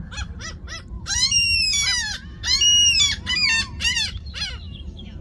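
Gulls calling: a run of short yelping calls, with two longer, louder drawn-out calls in the middle, over a low steady rumble.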